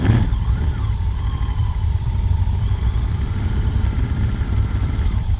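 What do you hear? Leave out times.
Motorcycle running along at riding speed, heard from on the bike: a steady low engine and road rumble.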